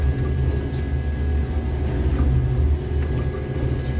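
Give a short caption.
Jackson 6700 rail tamper's diesel engine running steadily, a loud low rumble heard from inside the operator's cab, with a faint high whine coming and going.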